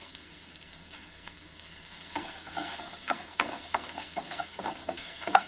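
Cashews, ginger, green and dry red chillies and whole spices sizzling in hot butter and oil in a kadhai, with a wooden spatula scraping and tapping the pan as they are stirred. The sizzle grows louder about one and a half seconds in.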